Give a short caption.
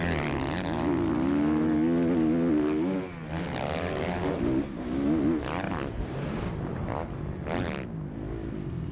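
Motocross bike engine racing on a dirt track, heard from the rider's helmet: the revs climb and drop over and over through corners and jumps, with rushing wind over the microphone.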